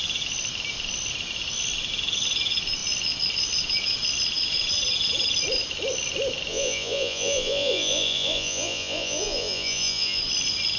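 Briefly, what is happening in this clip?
Night insects chirping.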